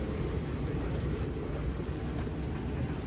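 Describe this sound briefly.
Steady low rumble and hiss of a large airport terminal's background noise, heard while riding a moving walkway.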